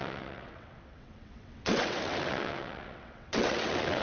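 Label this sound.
rifle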